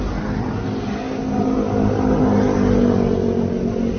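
Motor vehicle engine running at low road speed, its pitch rising a little from about one and a half seconds in and then easing. Wind rumbles on the microphone underneath.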